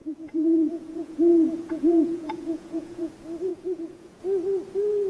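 Great horned owl hooting: a rapid run of short, low hoots, some much louder than others, ending in a longer hoot near the end.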